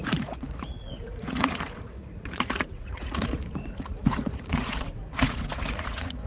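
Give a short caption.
Irregular splashing and sloshing of shallow muddy water as hands work in it and handle fish in a plastic bucket.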